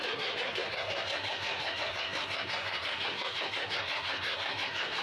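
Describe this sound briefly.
Motor-driven flywheel chaff cutter chopping green fodder.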